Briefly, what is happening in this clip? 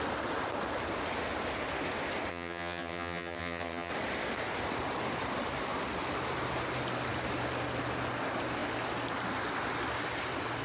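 Steady rush of a fast-flowing river, an even whoosh of water with no pauses.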